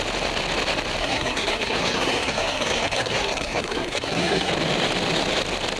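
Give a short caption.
Strong wind of over 30 mph buffeting the microphone on a tower top, a dense rushing noise that surges in gusts.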